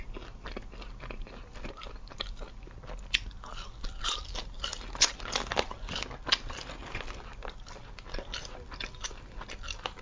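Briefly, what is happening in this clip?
Close-miked biting and chewing of latiao, Chinese spicy gluten strips: a dense run of small clicks and crackles.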